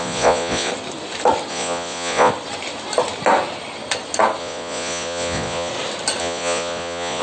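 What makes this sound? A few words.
whisk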